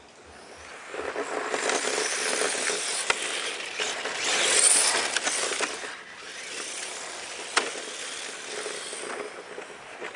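HPI Sprint 2 RC drift car with a brushless motor skimming across asphalt, its motor whine and drift tyres hissing on the tarmac. It builds up to a close pass, loudest about five seconds in, then makes a second, quieter run that fades away, with a couple of sharp clicks along the way.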